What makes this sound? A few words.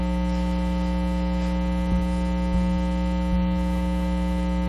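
mains hum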